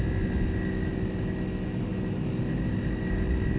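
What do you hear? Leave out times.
Small solar-powered electric motor and propeller of a desktop toy airplane, heard through a camera riding on the plane as it circles its stand: a steady whine over a rushing rumble.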